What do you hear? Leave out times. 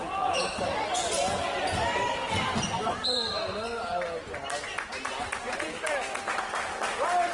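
A basketball bouncing on a gym's hardwood court amid players' and spectators' voices and shouts, in a large echoing gymnasium.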